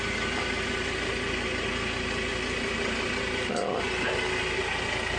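A steady mechanical hum with several faint, unchanging tones running under it, like an engine or machine idling.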